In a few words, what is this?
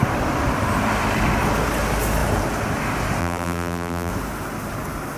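engine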